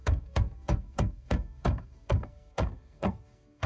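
Hand tapping the plastic lower door molding of a 2014 Hyundai Santa Fe, a run of about a dozen sharp knocks at roughly three a second that slow slightly near the end, pressing the trim onto its retainer clips.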